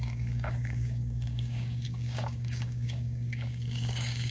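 Soft crackling and tearing of connective tissue as a preserved snake's membrane-wrapped organs are peeled free of the body cavity by hand, with a brief, louder tearing hiss near the end. A steady low hum runs underneath.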